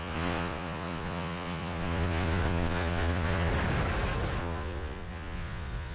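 Tracked armoured vehicle driving past, its engine and tracks running with a deep noisy sound that grows louder to a peak around the middle and then fades away.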